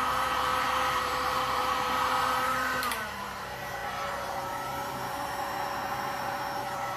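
A 2000 W electric heat gun's fan motor running steadily with a whirring hiss. About two and a half seconds in it clicks, its pitch slides down and it goes quieter, and a lower steady hum carries on after.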